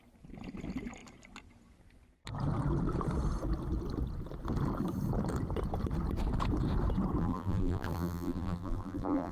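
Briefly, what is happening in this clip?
Underwater gurgling and bubbling of a scuba diver's exhaled bubbles, heard muffled through a dive camera's housing.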